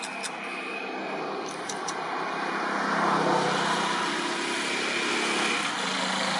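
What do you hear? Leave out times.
A vehicle passing by.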